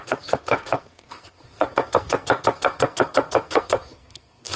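A knife chopping food finely on a board in quick, even strokes, about seven a second. There are two runs with a short break about half a second in, then a single chop near the end.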